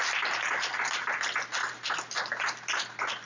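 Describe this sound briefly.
Audience applauding.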